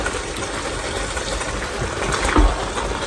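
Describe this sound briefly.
Wooden spoon scooping thick okra soup from a pot into a ceramic bowl: soft wet scoops and scrapes with a few light knocks of the spoon, over a faint steady hiss.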